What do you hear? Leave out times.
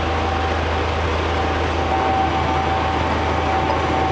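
Double-shaft cardboard shredder, driven by two 30 kW electric motors, running and tearing through a cardboard bale: a loud, steady mechanical din with a constant whine.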